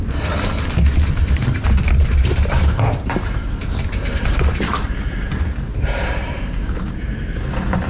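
Electric mountain bike riding down a rocky trail: tyres and frame clattering with irregular sharp knocks and rattles over rough ground, over a steady low rumble of wind on the microphone.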